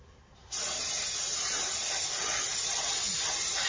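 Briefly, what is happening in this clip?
Gravity-feed airbrush hissing in bursts as its trigger is pressed and released, spraying thinned enamel onto a model car body.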